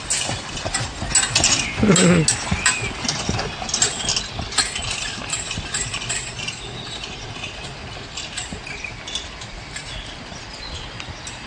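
Horse-drawn carriage passing close by: hooves clip-clopping and the carriage's wheels and metal fittings rattling, with a brief louder sound falling in pitch about one and a half seconds in. The clicking thins out and fades as the carriage moves away.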